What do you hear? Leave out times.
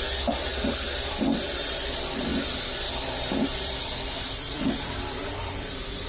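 Small racing quadcopter hovering, its motors and propellers giving a steady high whine whose pitch wavers slightly as it holds its position.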